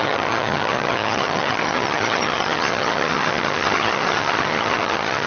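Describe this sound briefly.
Steady outdoor rushing noise with faint, scattered high chirps of barn swallows twittering overhead.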